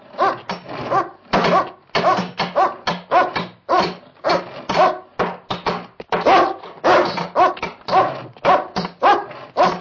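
A hungry dog barking over and over, about two barks a second.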